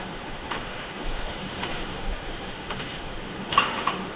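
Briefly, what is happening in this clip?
Fried rice and vegetables sizzling on a hibachi steel griddle while the chef's metal spatulas scrape and clack against the hot surface, a few sharp clinks standing out.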